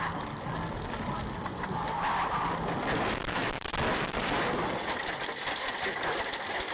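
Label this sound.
vehicle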